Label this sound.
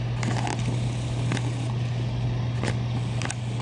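hum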